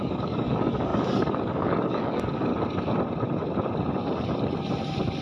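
Motorcycle on the move: steady engine noise mixed with wind rushing over the microphone.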